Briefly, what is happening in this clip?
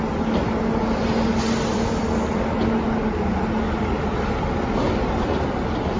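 Heavy diesel machinery running steadily: a dump truck and excavators.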